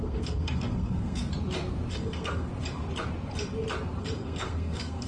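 Chain hoist lifting an engine out of a pickup, its ratchet giving an irregular run of sharp clicks, about three to four a second, starting about half a second in, over a steady low hum.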